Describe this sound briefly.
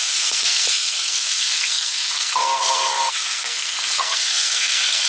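Hot oil sizzling steadily as whole trout fry in a pan, with light clicks of a fork against the pan as the fish are turned.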